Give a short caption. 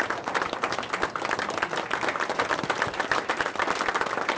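A room of people applauding.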